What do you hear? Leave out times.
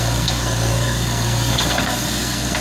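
Diesel engines of a JCB 3DX backhoe loader and a Mahindra tractor running at a steady idle, with a few sharp knocks and clatters scattered through as soil and stones drop into the tractor's trolley.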